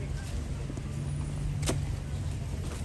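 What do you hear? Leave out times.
Sea cadets' boots stepping on paving as they march into position.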